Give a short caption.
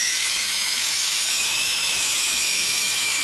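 Electric rotary polisher fitted with a sandpaper disc, sanding a ceramic floor tile: a steady, loud motor whine whose pitch wavers slightly as it is worked.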